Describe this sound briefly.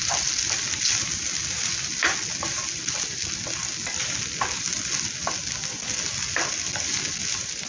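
Okra and peanuts frying in oil in a nonstick pan with a steady soft sizzle, stirred with a wooden spatula that knocks and scrapes against the pan in scattered sharp clicks, mixing in the freshly added spice powders.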